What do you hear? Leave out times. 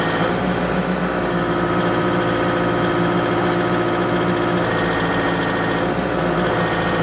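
Forklift engine running steadily while its hydraulics drive the single/double pallet handler's forks apart.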